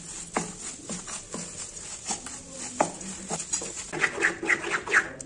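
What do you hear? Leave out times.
Semolina being cooked in a nonstick pan.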